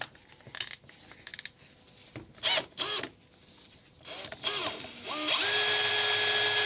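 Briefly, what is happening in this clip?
Makita 40V XGT cordless drill spinning the chainsaw motor's armature while a commutator-cleaning stone is held against the commutator bars. Clicks of the rotor being fitted in the chuck come first.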